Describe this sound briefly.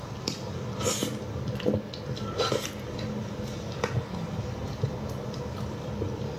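Close-up eating sounds: a bread sandwich being handled, bitten and chewed, heard as scattered soft clicks and mouth smacks over a steady low hum.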